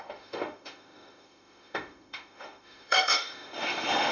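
Steel spoon scooping cooked rice into a bowl, with faint scrapes and taps. About three seconds in the spoon strikes the bowl with a sharp ringing clink, followed by a second of scraping.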